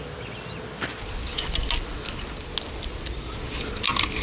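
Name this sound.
fishing reel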